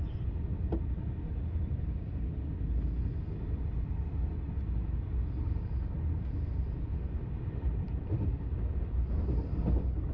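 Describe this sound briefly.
Steady low rumble of a TGV Duplex high-speed train running on the track, heard from inside a passenger car, with a few sharp clicks.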